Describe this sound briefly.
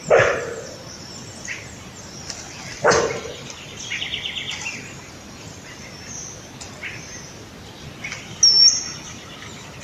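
Outdoor nature ambience: a steady high insect drone.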